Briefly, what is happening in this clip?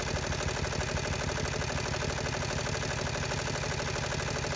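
Multi-needle embroidery machine running, its needle stitching fast and evenly through quilted bag fabric in a rapid mechanical patter.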